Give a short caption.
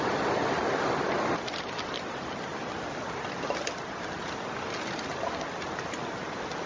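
Steady rush of a river running past.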